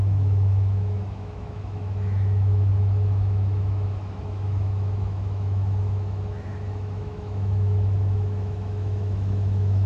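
A loud, low droning hum that swells and fades every two to three seconds, over a fainter steady higher tone.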